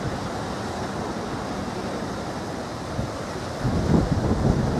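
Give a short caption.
Wind buffeting the microphone in gusts over the steady wash of the sea.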